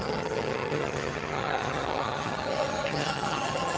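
A basketball being dribbled on a hardwood gym floor, with repeated bounces in a large hall.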